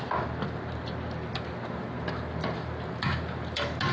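An aluminium baking tray being greased by hand with a wad of paper smeared with margarine: a soft background with a handful of light, irregular ticks and knocks of the metal pan as it is rubbed and shifted.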